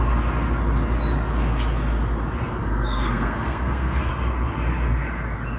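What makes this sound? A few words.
bird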